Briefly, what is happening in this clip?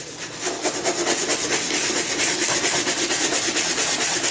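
Rubber bristles of a suede brush scrubbing suede cowboy-boot leather in quick, even back-and-forth strokes, agitating the nap to work out hard dirt deposits.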